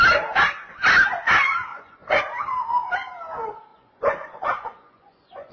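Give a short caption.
Small dog yelping and barking in rapid, loud runs of short cries while a chicken pecks at it, the distress calls of a dog under attack.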